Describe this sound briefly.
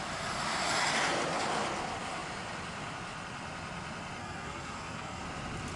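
Steady rolling rumble and rush of movement alongside loaded coal hopper cars.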